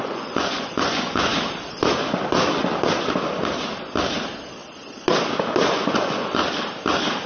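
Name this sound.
fireworks cake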